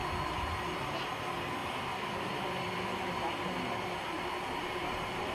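Steady mechanical noise with a constant hum, at an even level throughout, over faint indistinct voices.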